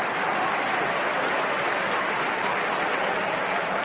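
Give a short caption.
Studio audience applauding steadily, a dense even clapping with no speech over it.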